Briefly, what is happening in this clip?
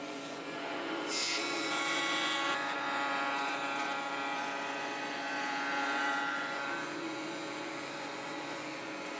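Martin spindle moulder running steadily while its cutter head shapes a curved chair back leg guided by a template against a bearing ring.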